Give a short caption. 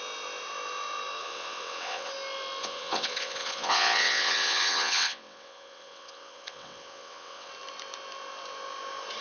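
Hydraulic log splitter running with a steady whine while its ram forces through a damp stump.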